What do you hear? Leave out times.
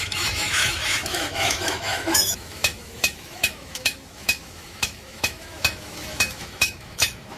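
A steel hand file rasping back and forth across a cast aluminium pan handle.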